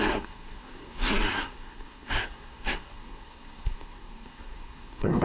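A man's breathy exhalations: several short puffs about a second apart, with a louder voiced sound near the end.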